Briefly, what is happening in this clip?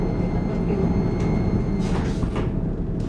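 Inside an SL X10 commuter train car standing at a platform: a steady low rumble of the train's onboard equipment.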